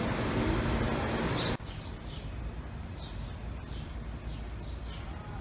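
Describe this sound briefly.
Outdoor ambience.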